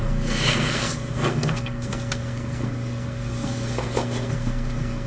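Trading cards being slid and set down on a stack: a brief papery rustle about half a second in, then a few light taps, over a steady low hum.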